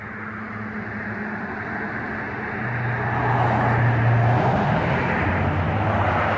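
A car passing by on the road, its tyre and engine noise swelling to a peak about four seconds in and then easing off, over a steady low hum.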